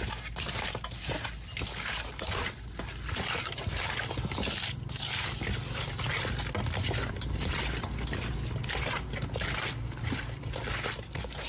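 Wet ingredients, seasonings and egg, being mixed in a bowl: irregular sloshing and squelching with scattered clicks.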